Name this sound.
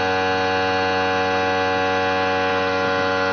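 workshop tools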